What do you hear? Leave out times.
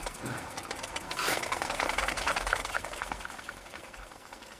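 A VéloSoleX moped, its small engine over the front wheel, moving off and away.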